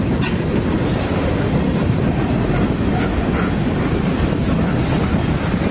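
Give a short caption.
Freight train cars rolling past close by with a steady rumble of wheels on rail.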